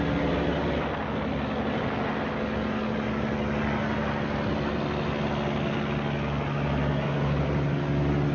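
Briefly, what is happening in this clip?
A river cargo boat's engine running steadily as the boat passes close through the sluice, over churning, rushing water.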